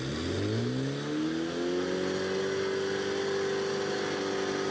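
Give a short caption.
Pickup truck engine revving hard as it pulls through deep mud.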